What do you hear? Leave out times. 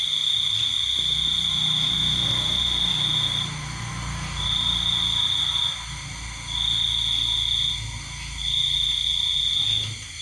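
Crickets singing at night.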